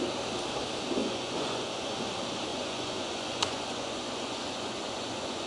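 Low, steady hiss of room tone, with a single faint click about three and a half seconds in.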